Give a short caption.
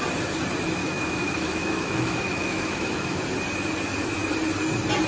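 A 40-bottle-per-minute soft drink bottling line running: the rotary rinser-filler-capper and bottle conveyor give a steady mechanical hum with a thin high whine.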